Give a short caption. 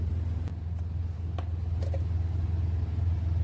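Steady low drone of a running motor.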